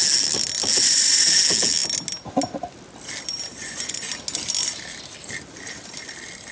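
Fishing reel's drag buzzing as a hooked pike pulls out line, for about two seconds, then fading into scattered clicks from the reel as the fight goes on.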